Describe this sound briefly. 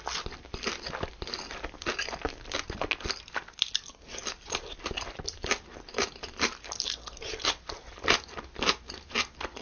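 Close-miked biting and chewing of pan-fried pollock-roe dumplings with a crisp, thin fried skin.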